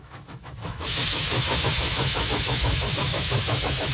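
A steam engine running with a quick, even beat over a steady hiss of steam, fading up over the first second and then holding steady.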